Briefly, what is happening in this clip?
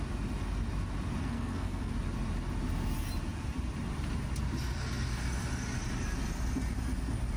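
A Ford van's diesel engine running under way with tyre and road noise, heard from inside the cab. It is a steady low drone.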